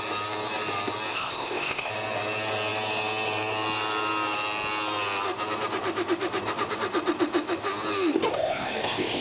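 Countertop blender running, its motor whirring steadily with a pitch that shifts slightly as it mixes; in the second half the sound pulses rapidly, several times a second.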